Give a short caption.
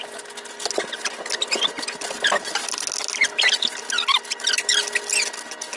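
Wood-burning pen's hot tip burning into wood: faint irregular crackling, sizzling and small squeaky scrapes as the tip is drawn along the letters.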